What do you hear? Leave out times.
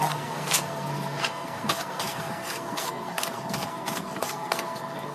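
Stick (arc) welding on galvanized square steel tube: the arc crackles and sputters continuously, with a steady hum underneath.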